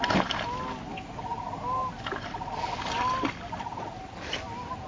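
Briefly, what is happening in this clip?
Distant sandhill cranes calling: faint, repeated rolling, trilled calls throughout, with a few soft knocks mixed in.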